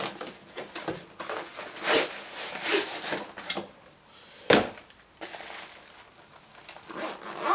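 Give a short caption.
Hands unboxing a camera tripod: scattered knocks and taps of the cardboard box on a wooden desk, cardboard flaps being opened.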